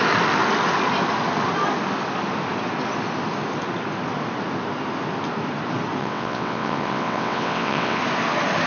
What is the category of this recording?
Soundscapes > Urban